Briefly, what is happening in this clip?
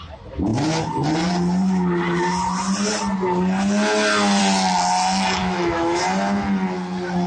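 Rally car sliding round a roundabout, its engine held at high revs with tyres squealing.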